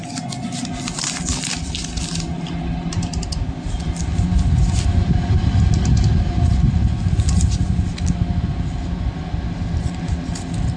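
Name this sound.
cooling fan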